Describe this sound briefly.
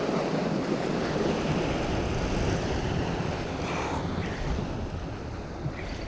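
Wind buffeting the microphone over open sea, with waves and water sloshing underneath.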